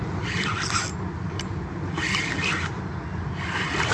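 Fishing reel whirring in three short bursts while a hooked sheepshead is fought on the line.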